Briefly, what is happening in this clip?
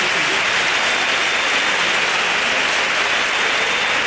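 Theatre audience applauding.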